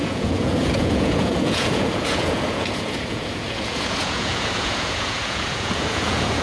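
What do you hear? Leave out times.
Ocean surf breaking and washing over a rocky shore in slow surges, with wind on the microphone.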